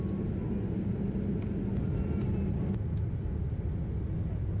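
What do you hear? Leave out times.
Steady cabin rumble inside a Boeing 787-9 airliner in flight: engine and airflow noise heard from a window seat.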